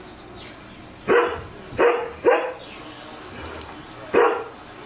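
A dog barks four times in short, sharp barks while wrestling in play with another dog. Three barks come in quick succession, and a fourth follows about two seconds later.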